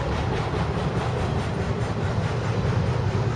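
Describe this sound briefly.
Intermodal freight train of highway trailers on flatcars passing close by: a steady, loud rumble of steel wheels on rail with a rhythmic clickety-clack.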